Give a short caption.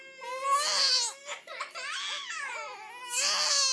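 A toddler girl and a newborn baby crying and screaming at the same time.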